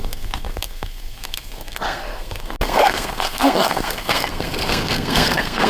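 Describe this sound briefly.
Campfire crackling with sparse sharp pops.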